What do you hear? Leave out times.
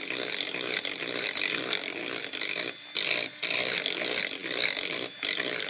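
Electric hand mixer beating thick red velvet cake batter in a glass bowl: a loud, harsh rattle of the beaters churning the batter, broken by a few brief pauses.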